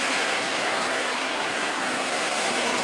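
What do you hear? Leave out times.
Freight train hauled by an ET22 electric locomotive passing close by, its wagons rumbling and wheels clicking over the rail joints.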